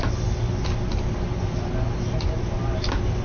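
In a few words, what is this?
clicks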